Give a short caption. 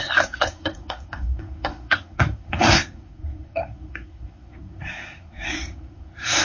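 Short non-speech vocal noises from people in the room.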